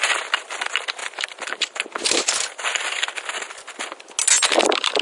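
Plastic and foam construction scraps being picked up and tossed by hand: irregular rustling, crinkling and light clattering, louder and denser in the last second.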